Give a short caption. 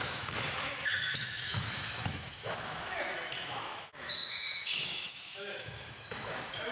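Live sound of an indoor basketball game: the ball bouncing on the hardwood floor and players calling out, echoing in a large gym.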